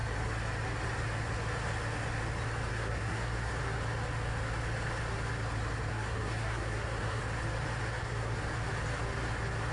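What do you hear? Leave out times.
CubCrafters Carbon Cub's piston engine and propeller running steadily, a constant drone heard from inside the cockpit during a descent on final approach.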